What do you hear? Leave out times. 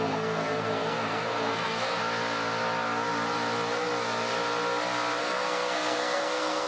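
Small-block V8 of a square-body Chevrolet 4x4 pickup held at high revs under heavy load while pulling a weight-transfer sled, its tires spinning in the dirt. The engine note holds high and wavers a little.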